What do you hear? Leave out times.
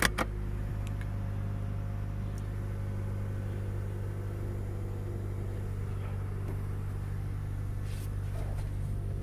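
Keys jangling and clicking at the ignition.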